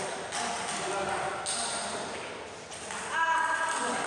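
Indistinct voices in an echoing hall between table tennis points, with the light ticks of a table tennis ball as play resumes near the end.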